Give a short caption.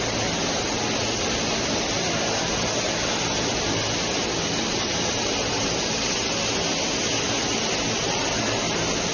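Ceiling-tile roller coating line running: a loud, even rushing noise with a faint steady low hum underneath.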